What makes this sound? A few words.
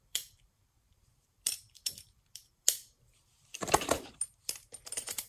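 spinning top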